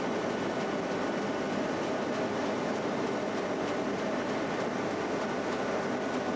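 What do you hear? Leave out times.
Strecker sheeter running.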